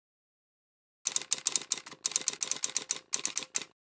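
Camera shutter firing in three quick bursts of rapid clicks, starting about a second in.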